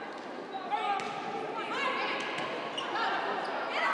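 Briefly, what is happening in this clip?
Volleyball rally on a gym's hardwood court: sharp ball contacts, shoes squeaking and players calling out.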